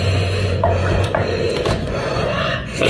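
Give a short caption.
Close-miked eating sounds: a cooked sheep head being pulled apart by hand, with meat and gristle tearing wetly, sticky oily fingers, chewing and lip smacks, and many scattered sharp clicks.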